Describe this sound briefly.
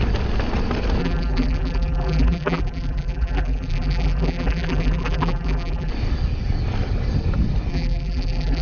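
Wind rushing over an action camera's microphone as a mountain bike descends a dirt and gravel trail. Through it come the crunch of the tyres and many short rattles and knocks from the bike over the bumps.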